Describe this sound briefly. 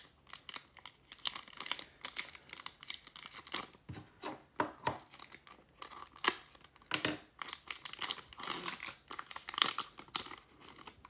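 Plastic trading-card pack wrapper crinkling and tearing as it is slit open with a small knife and handled, in dense, irregular crackles.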